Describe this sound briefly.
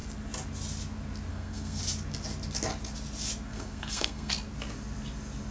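Cardstock being handled on a craft mat: scattered faint rustles and light taps as paper circles are picked up and pressed together, over a steady low hum.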